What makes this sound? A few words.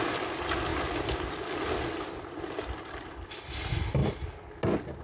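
engine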